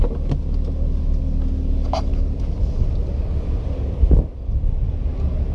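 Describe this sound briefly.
Steady low rumble with scattered clicks and knocks of a car's cabin being handled.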